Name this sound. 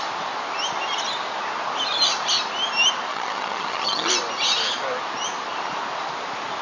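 bird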